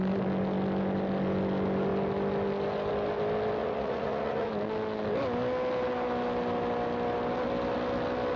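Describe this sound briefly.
Sportbike engine at track speed, heard from on board with wind rushing over the microphone. Its pitch falls as the bike slows into corners and climbs again as it accelerates.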